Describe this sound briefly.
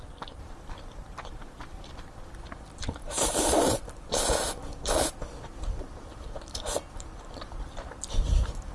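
Close-miked mukbang eating of saucy instant jjajang ramyeon (black-bean noodles): several long, noisy slurps of noodles.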